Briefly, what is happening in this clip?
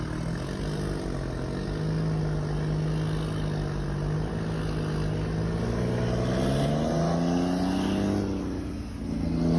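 Scania R-series truck's diesel engine, fitted with an aftermarket exhaust, pulling a loaded dump trailer away and accelerating through the gears. Its deep exhaust note rises and falls with each shift.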